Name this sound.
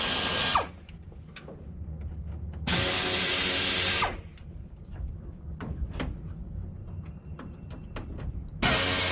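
power drill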